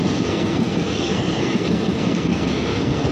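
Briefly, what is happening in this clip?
Caterpillar-engined Alsthom diesel-electric locomotive approaching and passing underneath with a train of empty coaches.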